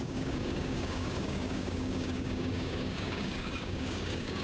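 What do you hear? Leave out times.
Freight train tank cars rolling past at steady speed: a continuous rumble of steel wheels on rail with frequent sharp wheel clicks.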